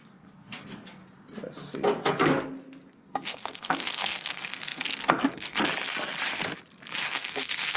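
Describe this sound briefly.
Clear plastic packing wrap crinkling and tearing as it is pulled off a newly unboxed part, in long rustling stretches.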